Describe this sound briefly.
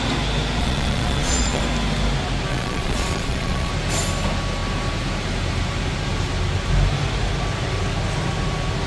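Car repair workshop noise.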